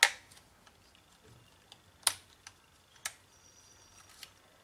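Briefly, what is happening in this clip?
Sharp clicks of laptop SO-DIMM RAM slots: the spring retaining clips are pushed apart and the memory modules snap up and are pulled free. About six separate clicks.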